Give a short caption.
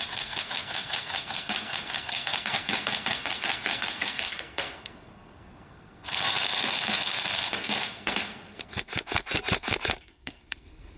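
Tokyo Marui Recoil Shock (Next Gen) M4 CQBR electric airsoft rifle firing.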